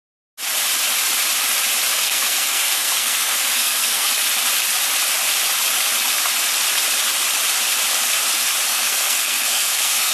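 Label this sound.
waterfall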